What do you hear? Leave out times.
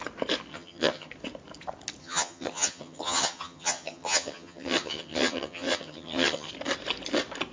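Close-miked crunching and chewing of crisp raw cucumber, a rapid run of sharp crunches throughout.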